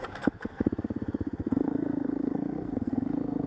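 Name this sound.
dirt bike engine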